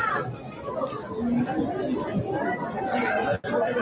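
Audience chatter in a hall: many voices talking at once, none clear enough to make out, with a brief break in the sound near the end.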